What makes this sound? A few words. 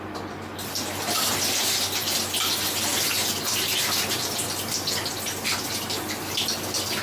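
water tap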